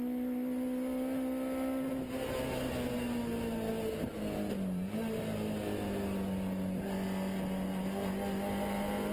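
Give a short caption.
Vauxhall Nova's naturally aspirated race engine on individual throttle bodies, driven hard on track.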